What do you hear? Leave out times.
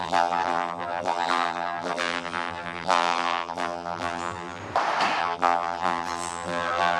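Paddleball doubles rally: a hard rubber ball smacking off solid paddles.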